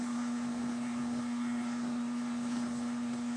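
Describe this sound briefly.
Scotch thermal laminator running, a steady electric hum at one constant pitch from its roller motor as a laminating pouch feeds through.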